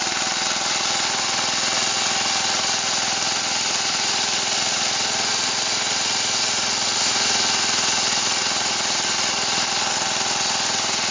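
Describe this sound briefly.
VST power tiller's single-cylinder diesel engine running steadily under load while its rotary tiller churns through soil.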